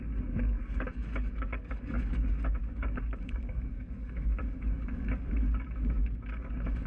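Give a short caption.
Strong wind buffeting a GoPro's microphone, over water rushing and splashing along a wooden Graduate sailing dinghy's hull as it drives through chop. Spray keeps striking the camera in many short hits.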